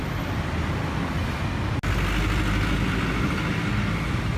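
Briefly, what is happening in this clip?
Steady city road-traffic noise, a continuous low rumble of engines and tyres.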